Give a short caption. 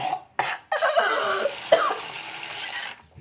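A person coughing: a run of short coughs.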